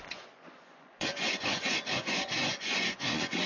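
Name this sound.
hand saw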